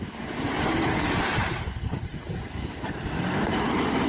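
Suzuki Grand Vitara's engine revving in two long rises and falls under heavy throttle as it pushes through deep mud and water, tyres churning and splashing. A single sharp click about three and a half seconds in.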